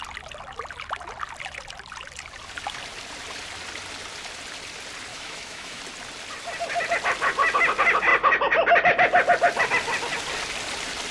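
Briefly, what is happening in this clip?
Nature ambience.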